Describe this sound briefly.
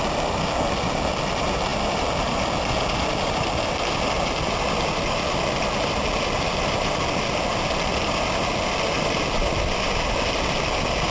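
Steady rushing of flowing hot-spring water, with a few low rumbles.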